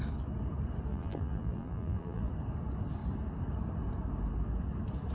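Steady low rumble with a high, fast-pulsing insect trill running over it, and a couple of faint clicks about half a second in.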